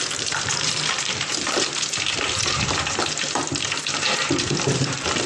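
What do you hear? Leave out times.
Hot oil sizzling and crackling in a karahi as fried pakoras are lifted out with a metal skimmer, the gas just turned off.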